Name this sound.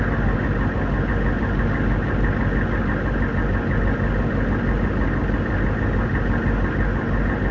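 engine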